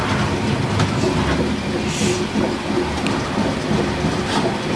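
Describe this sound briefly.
Caledonian Sleeper train running along the track, heard from the front: a steady rumble of engine and wheels with a low hum, and scattered clicks of the wheels over the rails.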